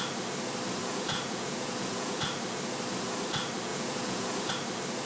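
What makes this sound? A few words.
ticking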